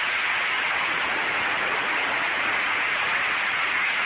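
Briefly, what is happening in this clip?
ED-200 200 kW diesel generator with a tank-derived engine, running loud and steady; close up it comes through as a dense wash of noise with no separate beats.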